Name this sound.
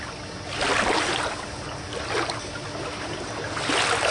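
lake waves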